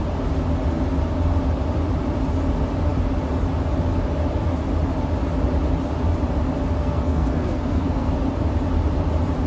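Steady low mechanical rumble and hum of workshop background machinery, unbroken and without distinct strokes or knocks.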